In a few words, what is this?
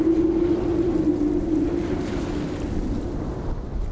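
wind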